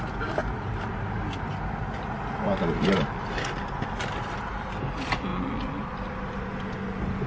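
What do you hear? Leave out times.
Steady hum and hiss inside a car's cabin, with a few brief low voices and scattered small clicks.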